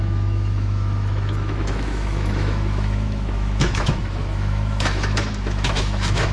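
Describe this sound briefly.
John Deere 35G mini excavator's diesel engine running steadily under load as the machine tracks and works its arm.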